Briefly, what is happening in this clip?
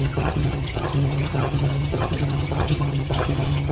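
Old Arçelik front-loading washing machine running: a steady hum.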